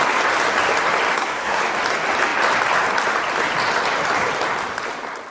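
Large audience applauding, the clapping fading out and stopping shortly before the end.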